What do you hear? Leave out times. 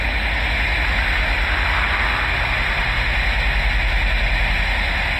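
Steady hiss of static over a deep rumbling drone, slowly swelling and easing in loudness.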